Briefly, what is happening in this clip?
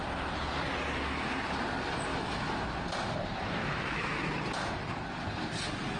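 Diesel engines of a Shantui SD22 crawler bulldozer and a dump truck running as the truck tips a load of soil and rock.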